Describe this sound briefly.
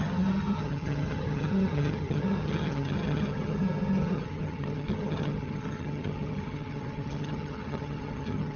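Fiat Panda 4x4's engine labouring in repeated short bursts of revs at a steady pitch as it crawls slowly over a rough off-road lane, with a steady whine underneath.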